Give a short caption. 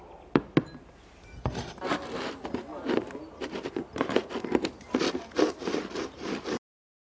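Glass tumblers clinking sharply on a hard floor, a few single clicks.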